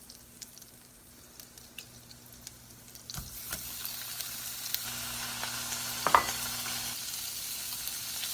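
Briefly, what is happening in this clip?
Arctic surf clam pieces frying with garlic in butter and peanut oil in a small nonstick saucepan, stirred with a silicone spatula.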